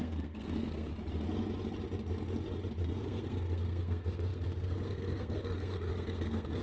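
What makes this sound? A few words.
vehicle engine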